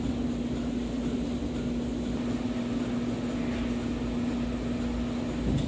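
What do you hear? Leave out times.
Milking-parlour machinery running with a loud, steady hum that holds one low tone throughout, with a faint knock or two.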